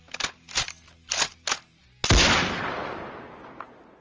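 A few sharp separate clicks, then one loud bang like a gunshot a little past halfway, its echo dying away slowly over the following seconds.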